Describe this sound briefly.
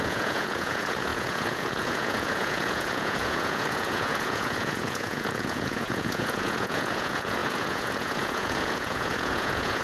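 Heavy rain pouring onto pavement, road and parked cars: a dense, steady hiss.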